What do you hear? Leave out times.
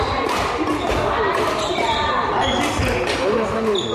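Badminton rackets striking shuttlecocks in rallies on several courts, giving many sharp, irregular hits, over indistinct chatter echoing in a large sports hall.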